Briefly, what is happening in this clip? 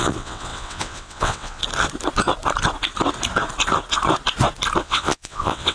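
Close-miked eating of bone marrow: continuous wet chewing, lip-smacking and sucking.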